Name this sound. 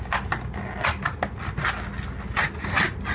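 water draining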